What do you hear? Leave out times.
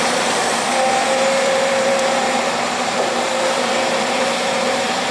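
Tracked hydraulic excavator's diesel engine running steadily while the machine handles steel-and-wood road plates.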